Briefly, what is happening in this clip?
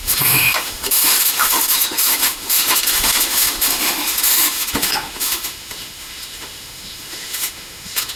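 Ratchet wrench clicking and metal tools clinking as the Ford 460 big-block is turned over by hand to set a valve for adjustment.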